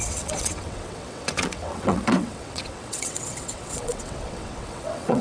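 Keys jangling at a car's trunk lock, with two sharp clunks a little under two seconds in and another near the end as the lock and lid are worked.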